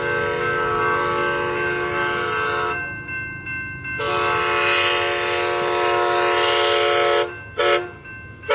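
Amtrak San Joaquin locomotive horn sounding the grade-crossing signal as the train approaches: two long blasts, a short one, and a final long one starting near the end. Each blast is a loud, steady multi-tone chord.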